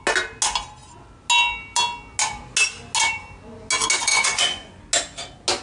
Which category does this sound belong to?
Sound effects > Human sounds and actions